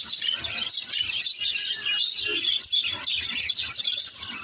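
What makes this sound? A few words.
budgerigar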